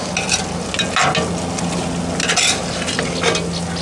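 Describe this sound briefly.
A metal serving spoon scraping and stirring in a cast iron Dutch oven as curry is scooped out.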